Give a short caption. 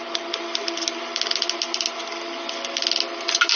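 Kitchen knife cutting fruit on a plastic chopping board: scattered taps and several short runs of quick knocks as the blade hits the board, over a steady background hum.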